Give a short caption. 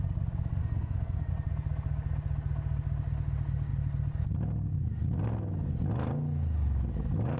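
Mercedes-AMG C63 507 Edition's 6.2-litre V8 heard through an aftermarket exhaust with the resonators deleted.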